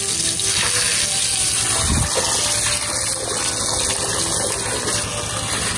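Running water: a steady rushing flow, with a brief low thump about one and a half seconds in.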